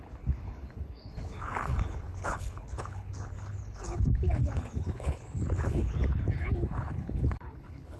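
Indistinct voices of people chatting, with footsteps crunching on a gravel path and one louder knock a little past halfway.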